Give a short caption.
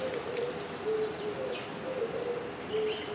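A pigeon cooing.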